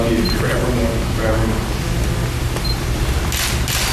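Camera shutter clicking twice in quick succession near the end, after quiet speech in the first second or so.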